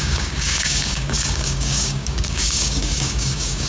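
Soft rustling swishes of hands pressing and sliding over a sheet of paper, smoothing down and creasing the folds of a paper airplane, with a few small crinkles.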